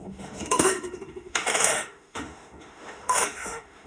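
Glass Mason jars being handled on a table, clinking and scraping in three short bursts.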